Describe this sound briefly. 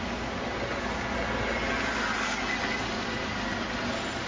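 Heavy street traffic dominated by diesel double-decker bus engines running and road noise.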